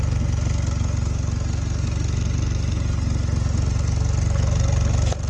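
Car engine idling steadily, heard close at the tailpipe as a low, even exhaust rumble.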